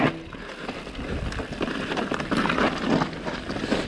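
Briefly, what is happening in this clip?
Mountain bike riding down a dirt trail: tyres rolling over dirt and rock, with frequent short clicks and rattles from the bike.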